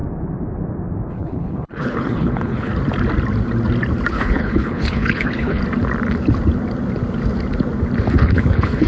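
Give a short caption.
Water rushing over a small waterfall into a pool, heard muffled.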